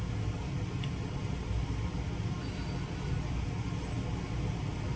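Steady low rumble of background noise with no distinct event.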